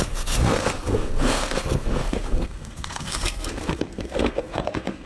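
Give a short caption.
Shaved ice being bitten and chewed close to the microphone: a dense, continuous run of crisp crackling crunches.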